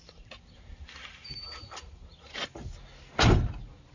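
Car door of a 1969 Camaro being shut with one solid thud about three and a half seconds in, preceded by faint clicks and rustle.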